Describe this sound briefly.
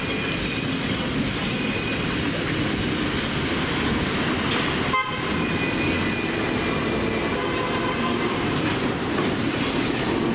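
Hong Kong double-decker tram heard from on board: a steady rumble of wheels on rails and running gear, with faint brief high squeals now and then.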